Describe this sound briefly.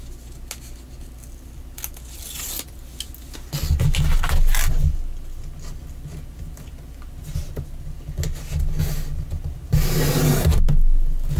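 Paper and small craft tools handled on a tabletop: irregular taps, knocks and scrapes as sheets of patterned cardstock slide and tools are picked up and set down, with quieter stretches between.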